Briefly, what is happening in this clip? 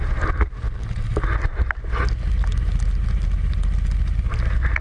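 Snowmobile engine running steadily while the machine is ridden over snow, with wind on the microphone.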